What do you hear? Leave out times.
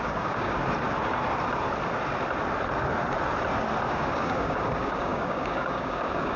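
Steady road traffic noise, an even rushing sound of vehicles on the road.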